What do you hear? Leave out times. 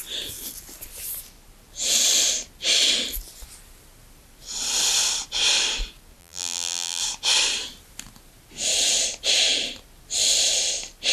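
AirPods Max ear cups sliding in and out of their soft Smart Case, the case material rubbing against the headphones and the nitrile gloves in a run of short paired swishes, with a few light clicks of handling before them.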